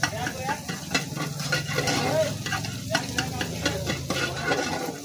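A flat metal spatula scrapes and taps against a blackened kadai while scrambled egg bhurji is stirred and fried, over a steady sizzle.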